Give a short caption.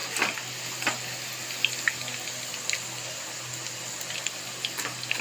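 Potato fries deep-frying in hot oil: a steady sizzle with scattered sharp crackles and pops.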